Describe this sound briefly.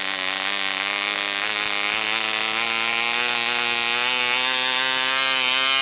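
Jaskolka Mk II 2.5 cc two-stroke model diesel engine running with its propeller on a test stand.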